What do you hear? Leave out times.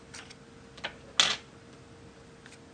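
A small metal tool scraping and digging pressed blush powder out of a plastic makeup compact, making many short, irregular scratchy clicks.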